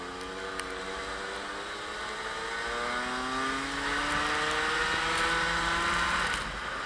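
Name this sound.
kart engine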